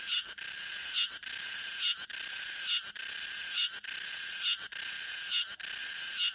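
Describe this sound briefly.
Cicada singing.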